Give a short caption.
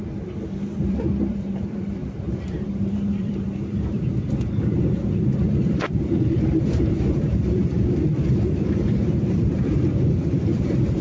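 Passenger train running.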